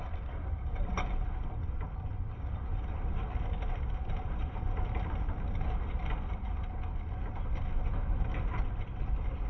Bikuskis, Lithuania, the fence at abandoned sport yard
contact microphones on the fence surrounding abandoned sport yard
18 May 2019